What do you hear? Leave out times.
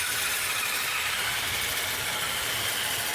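Electric motor and gears of a radio-controlled scale rock crawler whining as it drives, heard from on board the truck.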